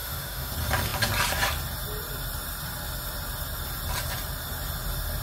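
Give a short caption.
Mustard seeds warming in hot oil in a kadhai, a faint steady sizzle.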